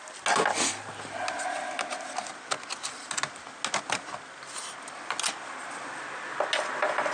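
Scattered light clicks and clacks as hands handle the hard plastic housing of a chainsaw, with one louder knock about half a second in.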